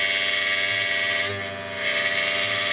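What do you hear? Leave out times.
Electric woodworking power tool running steadily.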